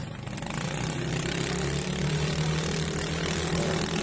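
Engines of racing motorized bancas (outrigger boats) running steadily at speed, growing louder about half a second in.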